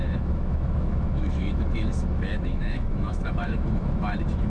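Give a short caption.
Cab interior of a Mercedes-Benz Atego 3030 truck under way: a steady, loud diesel engine drone with road noise.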